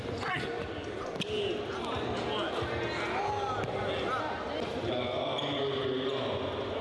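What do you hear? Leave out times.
A basketball being dribbled on a hardwood gym floor, with repeated bounces echoing in a large hall, over continuous chatter from the people around the court.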